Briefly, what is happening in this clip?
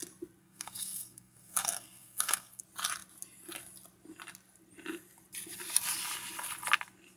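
Chunks of microwaved Argo cornstarch being chewed.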